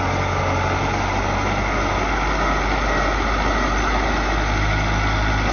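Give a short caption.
Heavy machinery diesel engine running steadily, its pitch stepping up and down several times.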